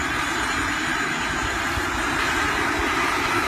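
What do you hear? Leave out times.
Jet-powered hoverboard's small turbine engines running at full thrust in flight: a loud, steady jet roar.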